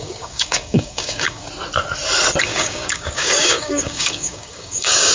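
A fruit's skin being peeled by hand, with chewing: scattered sharp clicks and snaps and a stretch of crackly rustling in the middle.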